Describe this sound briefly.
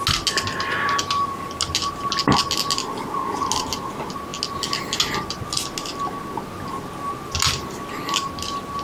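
Light clicks, ticks and rustles of gloved hands winding material onto a fly held in a tying vise.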